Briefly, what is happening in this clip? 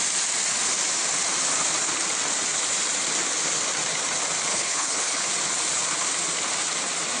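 Lionel O-gauge model trains running on the layout's three-rail track.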